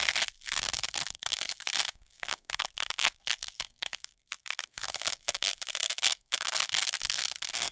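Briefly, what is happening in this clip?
Wide hook-and-loop (Velcro) tape being peeled apart by hand again and again: a dense, crunchy crackling rip in long pulls.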